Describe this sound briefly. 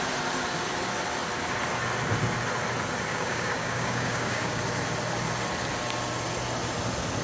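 Several Lionel postwar O-gauge electric toy trains running together on three-rail tinplate track.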